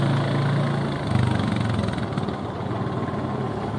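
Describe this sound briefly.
Quad bike engine pulling away and fading as it rides off.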